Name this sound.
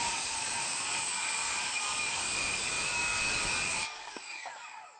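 circular saw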